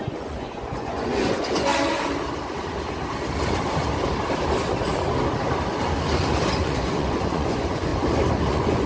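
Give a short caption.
Running noise from on board a MEMU electric multiple-unit train: the wheels rumble steadily on the rails.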